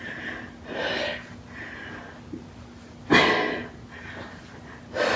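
A woman's forceful exhales while doing kettlebell swings, one burst of breath per swing about every two seconds. There are three, and the middle one is the loudest.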